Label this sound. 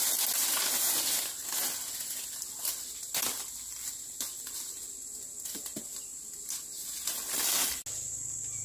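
leaves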